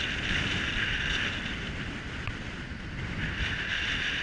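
Strong wind buffeting the microphone, with the hiss of surf breaking on a rocky shore behind it. A single sharp click about halfway through.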